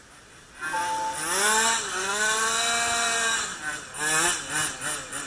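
A quarter-scale RC Formula 1 car's small engine revs hard as it passes close, starting about half a second in. Its pitch rises and falls, then it gives several short bursts of throttle in quick succession.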